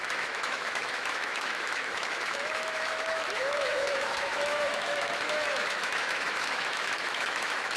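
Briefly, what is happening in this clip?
Audience applauding, loud and steady throughout.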